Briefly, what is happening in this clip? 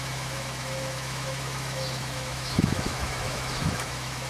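Citroën DS four-cylinder engine idling steadily, keeping its engine-driven hydraulic pump running for the self-levelling suspension.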